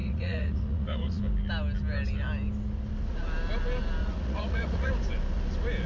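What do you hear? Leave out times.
McLaren 570S Spider's twin-turbo V8 running at a steady cruise with the roof down, under a heavy rumble of wind and road noise.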